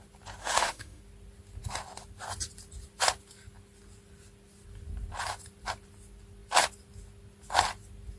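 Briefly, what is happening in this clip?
Plastic twisty puzzle being turned by hand.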